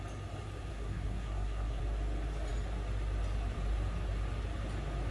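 Belt-driven metal lathe running with its chuck spinning: a steady low machine hum with a thin whine above it, growing louder about a second in.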